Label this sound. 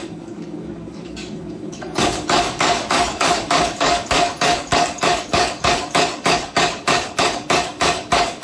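power hammer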